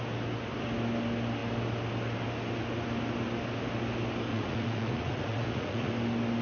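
Stationary CPTM Series 8500 electric train humming at the platform: a steady low drone under an even rushing noise from its onboard equipment, with a higher hum that swells and fades twice.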